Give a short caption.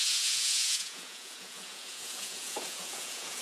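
Steam locomotive C58 363 passing close.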